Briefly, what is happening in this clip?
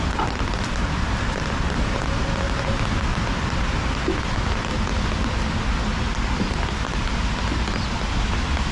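Rain falling, with many separate drops ticking sharply and irregularly over a steady hiss and a low steady rumble.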